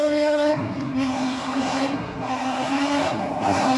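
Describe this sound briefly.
BMW E30 3 Series coupé spinning: its engine held at high revs, the pitch wavering up and down as the throttle is worked, with several brief drops, over continuous tyre squeal from the spinning rear wheels.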